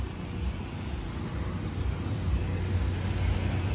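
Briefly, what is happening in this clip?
Predator 3500 portable generator running steadily.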